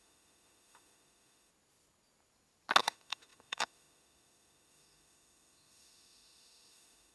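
A quick cluster of four or five sharp knocks and slaps over about a second, about two and a half seconds in, from a small chub being handled and unhooked. Faint high chirping from a small bird follows near the end.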